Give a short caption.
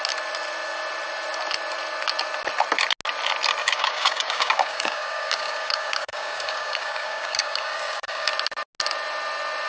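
Egg sizzling in a rectangular tamagoyaki pan while wooden chopsticks tap and scrape against the pan as the omelette is rolled, with clusters of sharp clicks. A steady hum runs underneath.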